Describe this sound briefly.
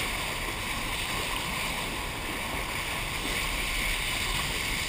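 Kiteboard riding across shallow water, heard through the camera housing as a steady hiss of water and spray.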